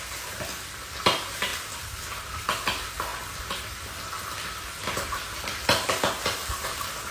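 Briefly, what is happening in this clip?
Kitchen clatter: utensils, pots and dishes knocking again and again at an uneven pace, over a steady hiss.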